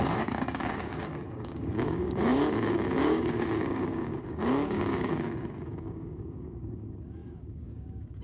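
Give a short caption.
Several car engines running in a group of cars pulling out together.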